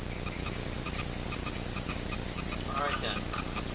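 Clockwork ticking of a small wind-up toy's spring motor running down: a steady, even ticking.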